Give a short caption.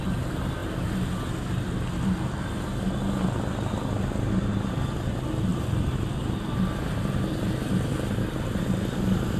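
Steady low engine drone, with wind and water noise over it.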